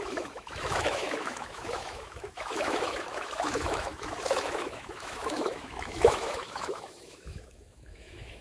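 Shallow lake water swishing and splashing around legs as someone wades, in surges about once a second. A sharper splash comes about two-thirds of the way through, and the sound falls much quieter near the end.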